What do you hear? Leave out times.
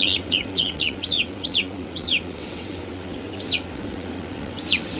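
Young Black Marans chicks peeping.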